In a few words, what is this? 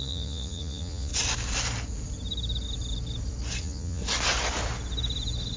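trowel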